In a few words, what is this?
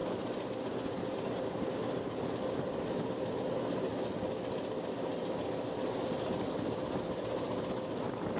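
diesel locomotive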